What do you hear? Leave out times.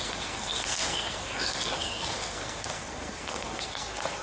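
Footsteps of a walker on a woodland footpath, with a few short bird chirps over a steady outdoor hiss.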